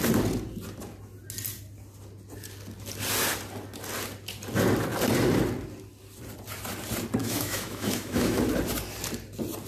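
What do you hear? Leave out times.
Hands cutting and tearing open a cardboard shipping box and rustling the black plastic wrap inside, with scattered knocks and scrapes of the box against a hard floor.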